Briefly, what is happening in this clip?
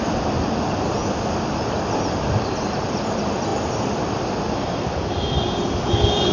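Steady rush of river water running over shallow rapids.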